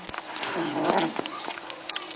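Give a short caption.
Kitten growling over its food.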